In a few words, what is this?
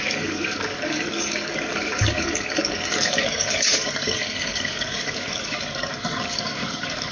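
sink drain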